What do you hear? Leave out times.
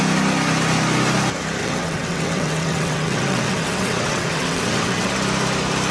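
Small engine of a self-propelled hazelnut harvester running steadily as the machine drives along.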